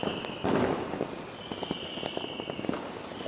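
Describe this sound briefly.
Aerial firework shells bursting one after another in a dense series of bangs, with several longer crackling bursts.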